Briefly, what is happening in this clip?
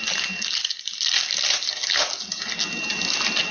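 Trading cards being flicked through and handled, a run of quick, irregular snapping and slapping clicks.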